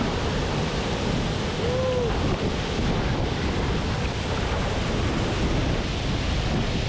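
Powerful waterfall crashing into its plunge pool: a loud, steady rush of falling water, with wind and spray buffeting the microphone.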